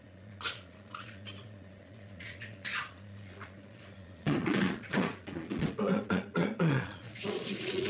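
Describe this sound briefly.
Kitchen clatter: eggs cracked on a bowl, with dishes and utensils knocking and clinking in short bursts.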